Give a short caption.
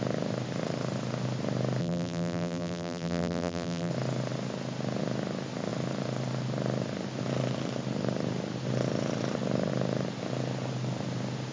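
Mother cat purring steadily and quietly while her newborn kittens nurse.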